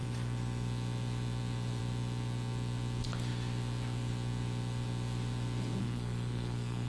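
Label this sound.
mains hum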